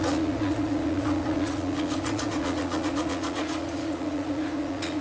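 A steady low electrical hum, with faint light scratches and taps in short runs as fingers handle small parts on a plastic tablet frame.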